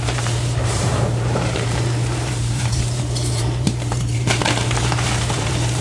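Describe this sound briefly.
Hands crushing reformed gym chalk blocks and squeezing loose chalk powder: soft crumbling and crunching with many sharp little cracks scattered throughout, over a steady low hum.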